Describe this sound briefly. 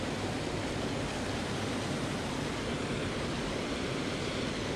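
Steady rushing of river current, an even wash of water noise.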